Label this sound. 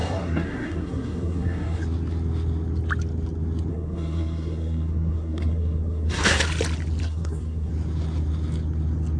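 fish splash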